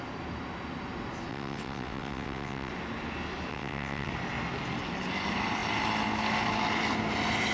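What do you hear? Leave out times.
Alstom Citadis 402 tram approaching.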